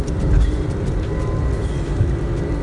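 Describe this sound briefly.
Steady low rumble of a motor vehicle on the road.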